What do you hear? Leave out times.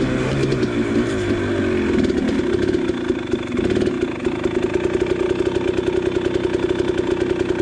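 KTM 300 XC dirt bike's single-cylinder two-stroke engine being ridden, the revs rising and falling with the throttle.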